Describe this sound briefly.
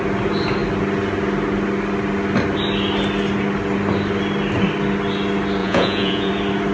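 A steady machine hum with several fixed tones over a low hiss.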